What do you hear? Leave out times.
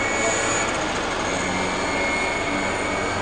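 A large motor yacht's engines running at low speed while manoeuvring to dock: a steady drone with a faint high whine over it.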